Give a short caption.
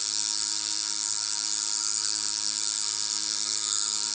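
Rotary tattoo machine with a 7-round liner running steadily at one pitch while lining on practice skin.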